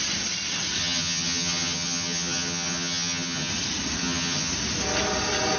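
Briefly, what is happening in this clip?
Freight train cars rolling past close by, with a steady rumble and clatter of wheels on the rails.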